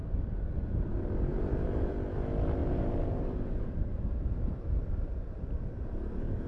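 Motorcycle engine running while riding along a road, over a steady low rumble of wind and road noise. About a second in, an engine note rises and then falls away over about two seconds.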